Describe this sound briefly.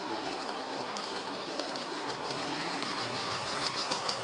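S-scale model freight train rolling past at close range: a steady rolling noise of cars on the track, with light clicks of the wheels over the rail joints.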